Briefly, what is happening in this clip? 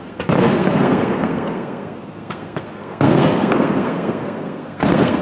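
A fireworks display of aerial shells bursting.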